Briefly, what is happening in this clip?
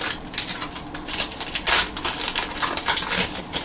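Hockey trading cards handled and flipped through by hand: a run of paper rustles, crinkles and light snaps.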